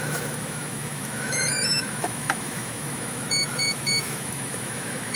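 Hobbywing Platinum Pro 40A ESC's power-up tones played through the helicopter's brushless motor as the flight battery is connected. A quick rising run of beeps comes about one and a half seconds in, then three short beeps, then a longer beep near the end, which signals the ESC is armed and ready.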